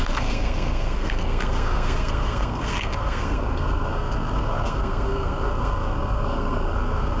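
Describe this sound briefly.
Irisbus Citelis 12 city bus engine idling steadily while the bus stands at a stop.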